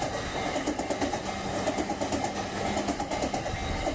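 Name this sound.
train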